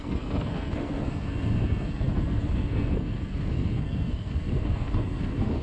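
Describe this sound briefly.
Wind rushing over the microphone as a mountain bike rolls down a dirt singletrack, with tyre noise and a few clicks and knocks from the bike.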